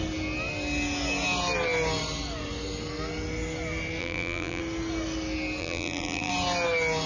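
Control-line stunt model aircraft's motor and propeller running steadily as the model circles the pilot on its lines. The sound swells with a falling pitch as the model passes close, twice, about five seconds apart, once per lap.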